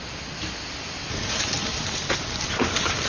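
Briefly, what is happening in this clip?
Log fire in a steel fire pit crackling.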